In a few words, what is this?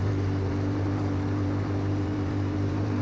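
quad bike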